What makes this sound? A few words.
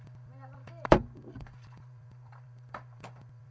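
plastic bottle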